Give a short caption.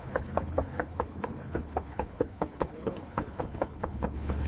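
Large knife chopping cooked beef head meat on a plastic cutting board.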